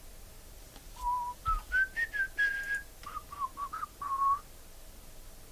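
A person whistling a short tune of about ten notes: it climbs, holds one longer note in the middle, then steps back down and stops near the end. Faint handling noise of trading cards lies under it.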